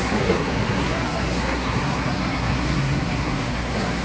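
A vehicle engine idling with a steady low hum, over the even noise of road traffic.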